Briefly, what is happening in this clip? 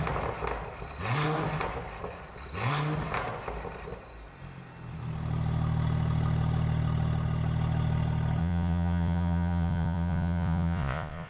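Mercedes-AMG GT53's turbocharged 3.0-litre inline-six running through a Fi Exhaust valvetronic catback with Sport 200-cell downpipes, exhaust valves open.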